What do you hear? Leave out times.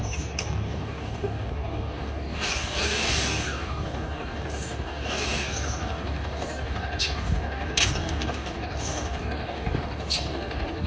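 Peterbilt front-loader garbage truck with a Heil body lifting a dumpster on its hydraulic arms: the engine revs up and down with a rising and falling whine from the hydraulics.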